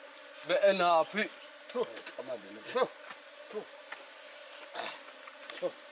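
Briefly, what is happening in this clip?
Wild African honeybees buzzing steadily in a tree-hollow hive being robbed of its honeycomb.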